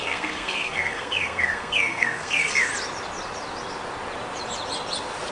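A songbird singing a run of down-slurred whistled notes, about two a second and growing louder, that stops about two and a half seconds in; a few short, higher chirps follow near the end. A faint steady outdoor hiss lies underneath.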